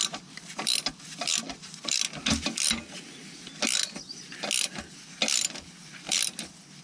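Socket ratchet clicking in short bursts, one on each return swing, about ten strokes, as it backs off a torque-converter nut.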